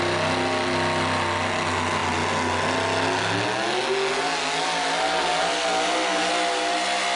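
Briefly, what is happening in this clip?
Supercharged engine of a 1989 Ford modified 4x4 pulling truck running flat out under load while dragging a pulling sled.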